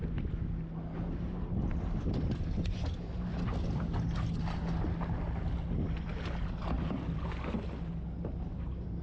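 Boat motor running steadily, with wind buffeting the microphone and scattered short knocks and splashes.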